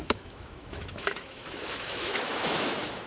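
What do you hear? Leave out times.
Waves washing on the shore.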